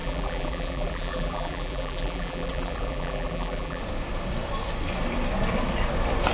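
Thick slabs of pork belly sizzling on a charcoal grill: a steady crackling hiss that grows a little louder near the end as the meat heats and starts to smoke.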